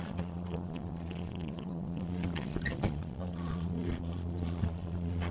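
Boat motor running steadily with a low hum, with a few light clicks and knocks from handling tackle on the boat deck.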